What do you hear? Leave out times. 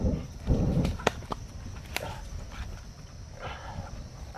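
A man blows hard on smouldering embers in three strong puffs, and the wood fire catches. A few sharp crackling snaps from the burning wood follow.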